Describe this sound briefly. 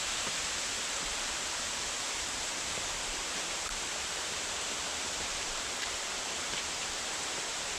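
A mountain brook rushing steadily over rocks, with a few light clicks of boots stepping on stone.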